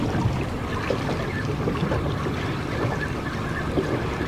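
Water lapping and trickling against the hull of a small drifting boat: a steady low wash with a few faint knocks.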